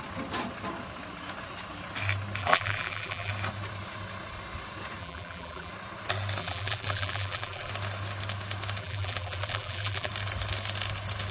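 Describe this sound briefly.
Stick (arc) welding at a precast concrete beam joint.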